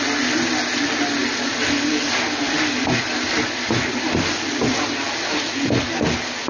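Chicken and vegetables sizzling steadily in a frying pan. From about halfway through, a wooden spatula stirs them and knocks against the pan about seven times, loudest near the end.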